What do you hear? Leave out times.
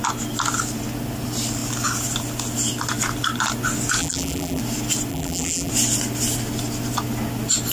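Small plastic toy pieces being handled, tapped and clicked together.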